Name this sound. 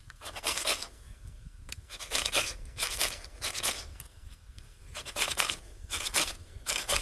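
scraping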